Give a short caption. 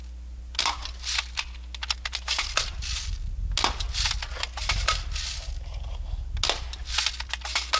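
Daisy Grizzly 840C single-pump air rifle fired in quick succession.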